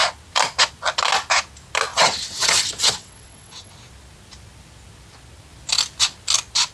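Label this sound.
scissors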